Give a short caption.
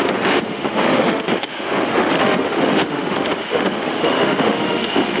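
Steady rushing roar of river rapids mixed with wind buffeting the microphone.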